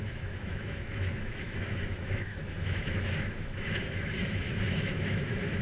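Bicycle riding along a dirt towpath, heard from a GoPro on the bike: a steady low rumble of the tyres and wind on the microphone, with hissing swells coming and going every second or so.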